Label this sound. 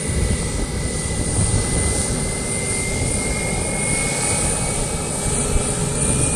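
jet aircraft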